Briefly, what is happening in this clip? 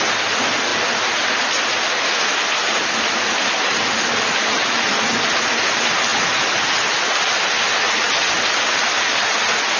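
Steady rain falling on leafy foliage, a dense even patter.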